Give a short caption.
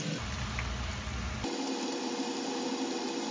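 Panko-breaded broccoli florets deep-frying in a pot of oil.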